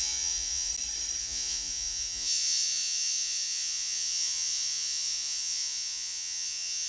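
Freight train of coal hopper cars rolling past, a steady high hiss of steel wheels running on the rails. A low rumble underneath cuts off abruptly about two seconds in, while the hiss goes on.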